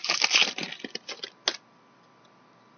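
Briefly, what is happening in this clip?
Hockey card pack wrapper being torn open and crinkled by hand.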